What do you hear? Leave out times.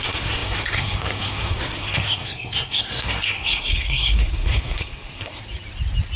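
A hooked fish splashing and flapping on the line as it is lifted from the water, with birds chirping in the background.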